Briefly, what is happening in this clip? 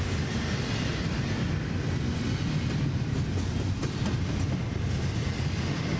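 Intermodal freight train rolling past: a steady rumble of double-stack container cars with the wheels clicking over rail joints.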